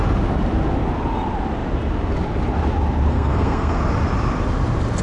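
Steady low wind rumble on an action camera's microphone while a bicycle is being ridden, with no distinct events.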